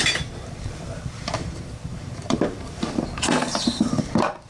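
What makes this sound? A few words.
grill grate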